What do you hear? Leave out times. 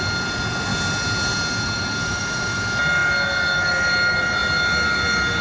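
Jet engines running at taxi power: a steady high whine over a low rumble.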